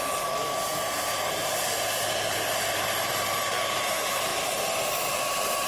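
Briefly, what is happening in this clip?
Large-scale RC AgustaWestland AW139 model helicopter in flight.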